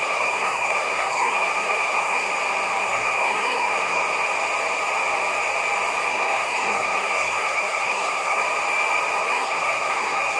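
Electric countertop blender running steadily at one speed, grinding a spice paste with cooking oil.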